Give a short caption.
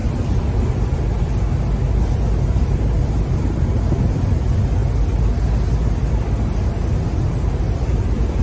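Steady rushing of a ship's churning wake water over a continuous deep rumble, with no separate events.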